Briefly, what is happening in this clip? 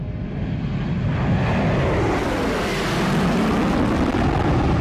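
B-1B Lancer's four afterburning turbofan engines, loud on a takeoff climb-out, the noise sweeping in pitch as the bomber passes.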